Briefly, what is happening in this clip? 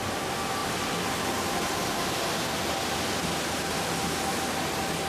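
Rocky mountain stream rushing over boulders.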